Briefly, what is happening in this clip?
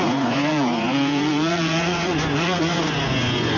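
KTM SX150's single-cylinder two-stroke motocross engine at racing speed, the rider blipping and rolling the throttle so the engine's pitch rises and falls several times.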